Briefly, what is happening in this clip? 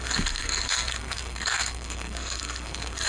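Trading cards being handled and flicked through one by one, with short rustles and crinkling from the card packs' wrappers.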